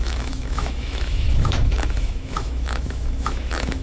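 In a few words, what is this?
treatment table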